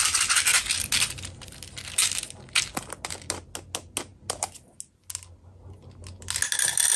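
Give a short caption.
Small beads clattering in a glass jar and a metal muffin tin.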